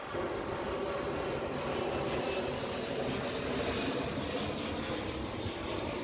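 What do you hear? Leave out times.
Airbus A330 jet engines on approach with landing gear down, passing low overhead: a high fan whine over a continuous rush of engine noise.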